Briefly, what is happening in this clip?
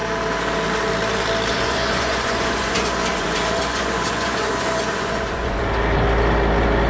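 A TYM 2515 24-horsepower compact tractor's diesel engine running steadily while it pulls a hay rake.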